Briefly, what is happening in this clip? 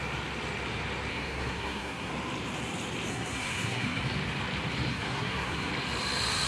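Heavy monsoon rain falling on leafy trees and a wet street.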